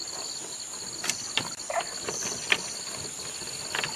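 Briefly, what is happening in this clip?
A wet green mesh fish trap is hauled up out of the pond into a plastic boat, making a scattering of short knocks and water sounds. Under it runs a steady, high, pulsing insect trill.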